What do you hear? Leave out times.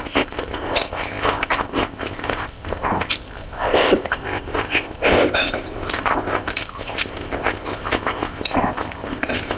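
Close-miked mukbang eating: steady wet chewing with chopsticks clicking and clinking against a ceramic bowl.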